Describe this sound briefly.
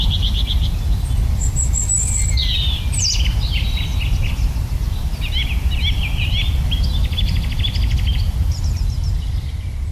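Songbirds singing outdoors over a steady low wind rumble.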